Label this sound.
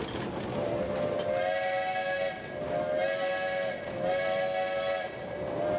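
steam train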